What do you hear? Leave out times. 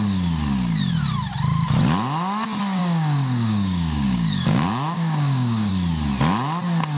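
BMW K-series motorcycle's inline engine revved repeatedly while standing.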